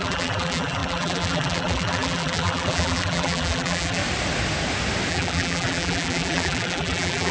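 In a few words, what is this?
stream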